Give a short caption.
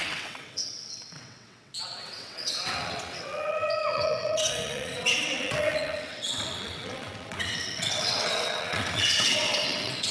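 Live men's basketball game in a gym: the ball bouncing on the hardwood court amid players' shouts and calls, echoing in the hall.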